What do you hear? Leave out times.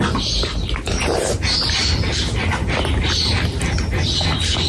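Close-miked eating.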